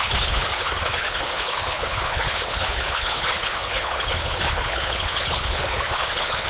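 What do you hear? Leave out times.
Shallow stream running over gravel and stones: a steady rush and trickle of water.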